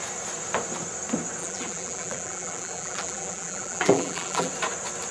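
Steady high-pitched insect chirring, like crickets, with a few scattered knocks and thumps of gear being handled and feet on a van's cargo floor.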